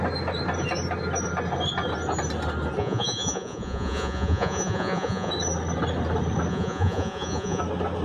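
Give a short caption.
Steady mechanical noise with scattered high-pitched squeals.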